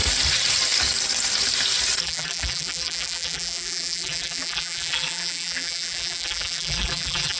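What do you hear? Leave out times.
Pork chops sizzling steadily in hot oil in a nonstick frying pan.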